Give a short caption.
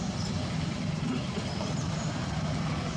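Steady low rumble of an engine running at idle, with a few faint short high chirps over it.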